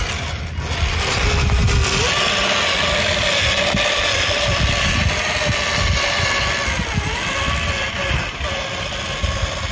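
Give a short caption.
Small electric drive motor and gearbox of a homemade remote-control Swaraj tractor model whining as it runs, the pitch rising and falling as it changes speed.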